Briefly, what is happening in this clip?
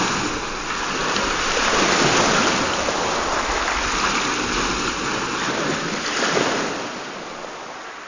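Sea waves washing up a sandy shore and drawing back, in slow swells.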